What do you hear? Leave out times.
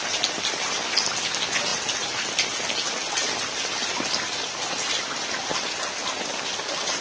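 Heavy rain falling steadily, a dense patter of drops with fine ticks.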